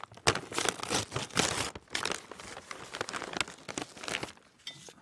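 A bag of tortilla chips crinkling and crackling as it is pulled open and tipped over; the crinkling dies away near the end.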